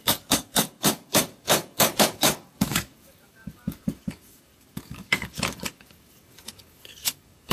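Sharp taps of a hand tool on thin can tin over a wooden block as a rivet hole is worked. It starts with a quick run of about a dozen taps, roughly four a second, then comes a scatter of lighter knocks and two more sharp taps near the end.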